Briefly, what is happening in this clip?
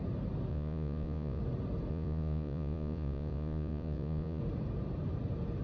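Jet airliner cabin noise heard from a window seat over the wing: the steady rumble of the engines and airflow, with a faint even hum above it.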